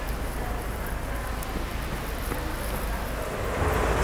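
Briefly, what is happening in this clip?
Street ambience of road traffic.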